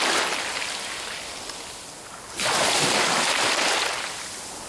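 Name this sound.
ocean waves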